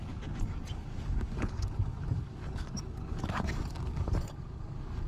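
Low wind rumble on the microphone, with several short knocks and rustles of handling; the loudest knock comes about four and a half seconds in.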